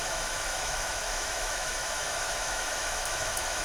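Steady fan noise: an even rushing hiss over a low hum.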